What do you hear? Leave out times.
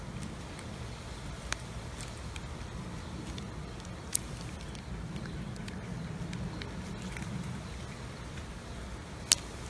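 A few small, sharp clicks of flush cutters nipping at the metal cap and plastic separator on the top of a cut-open 18650 lithium-ion cell, three of them spread out, the last the loudest, over a low steady background rumble.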